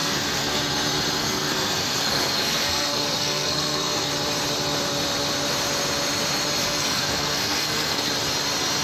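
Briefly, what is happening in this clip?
Engine-driven cut-off saw with a 300 mm diamond blade, water-fed, running at high revs and grinding into a hard limestone paving slab, cutting the waste out of a curve.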